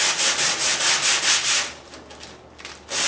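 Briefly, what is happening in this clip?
Body filler being hand-sanded with 80-grit sandpaper on a soft block: quick, scratchy back-and-forth strokes in three spells, the first the longest.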